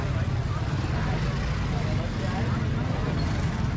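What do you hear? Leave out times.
Busy street ambience: a steady low rumble of road traffic under people talking nearby.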